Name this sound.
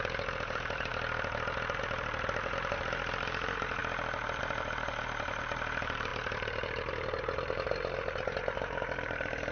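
outboard motor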